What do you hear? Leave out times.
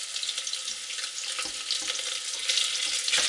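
Ginger slices sizzling and crackling in hot oil in a stainless steel saucepan, stirred with a wooden spatula.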